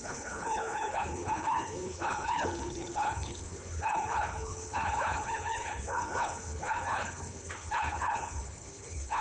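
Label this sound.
dog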